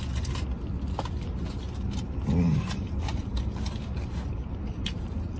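Tin foil crinkling and small clicks as a wrapped taco is handled and eaten, with chewing, over a steady low hum in a vehicle's cabin. A short hummed "mm" comes about two seconds in.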